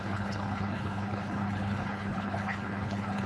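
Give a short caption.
Thin gravy stirred with a wooden spoon in a stainless steel saucepan as it heats toward the boil: soft liquid sloshing with faint scattered ticks, over a steady low hum.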